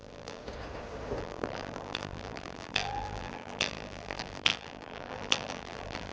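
Clothes hangers clicking and knocking against a hanging rail as garments are handled: about a dozen short, sharp clicks at uneven intervals over a steady low background noise.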